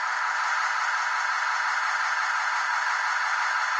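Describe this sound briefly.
Soundtraxx Tsunami sound decoder in a Blackstone HOn3 C-19 steam locomotive model playing rapid steam chuffs through its small speaker at full throttle, the 28th speed step. The chuffs come so fast that they run together into a steady rattle while the engine strains against a pull gauge.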